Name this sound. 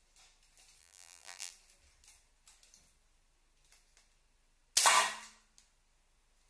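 toy blaster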